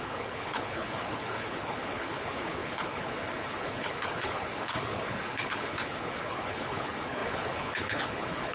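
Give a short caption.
Irregular clusters of sharp little clicks from a computer mouse as the page is scrolled, over a steady hiss.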